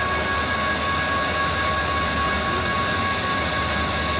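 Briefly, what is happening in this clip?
Distant BNSF train approaching on the main line: a steady rumble with several high, even whining tones held throughout.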